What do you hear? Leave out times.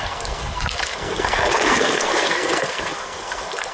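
Shallow stream water running and splashing as a hooked brown trout is played and handled by hand in the water to unhook it, with several short clicks and knocks of handling.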